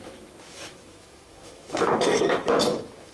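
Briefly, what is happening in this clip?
Metal clamps clattering and clicking in irregular bursts as they are set and tightened onto a wooden boat plank.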